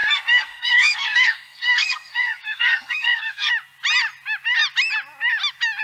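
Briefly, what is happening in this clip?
A large flock of birds calling all at once.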